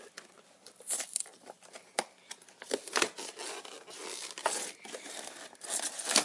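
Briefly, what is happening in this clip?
A toy's plastic blister pack and cardboard backing being torn open and crinkled by hand: irregular sharp crackles and rips.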